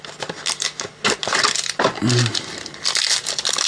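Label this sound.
card packaging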